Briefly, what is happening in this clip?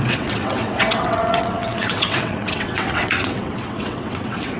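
Eating at a table: chopsticks and spoons clicking and scraping against plastic food containers, with chewing.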